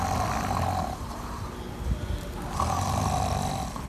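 People snoring with open mouths, two long rasping snores about three seconds apart; the sound cuts out abruptly just before the end.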